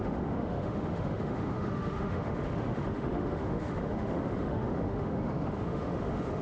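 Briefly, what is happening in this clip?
Motorcycle running at road speed, a steady loud rush of engine and wind noise over the microphone.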